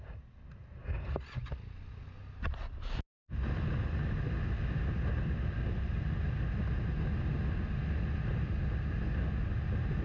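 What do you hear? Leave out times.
Motorcycle running at a steady cruising speed, its engine drone mixed with heavy wind rush on the microphone.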